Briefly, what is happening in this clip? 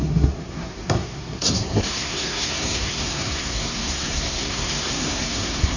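Ginger chicken frying in an aluminium wok over a gas flame, stirred with a spatula. A few knocks come first.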